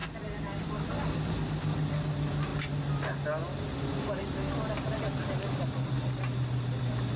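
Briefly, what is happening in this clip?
Airliner jet engines heard from inside the cabin while taxiing after landing.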